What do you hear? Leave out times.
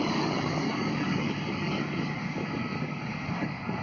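Sukhoi Su-30 jet engine noise: a loud, steady rush of sound.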